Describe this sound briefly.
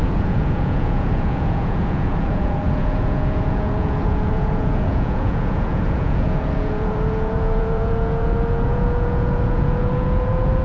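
Heavy wind and road rumble on an outside-mounted camera as a Ferrari GTC4Lusso with a Capristo exhaust drives at speed.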